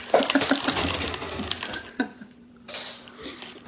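Crinkling and clicking of a plastic Gushers fruit-snack pouch being handled, busiest in the first two seconds, then a few softer rustles.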